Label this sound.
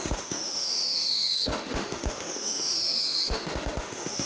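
fireworks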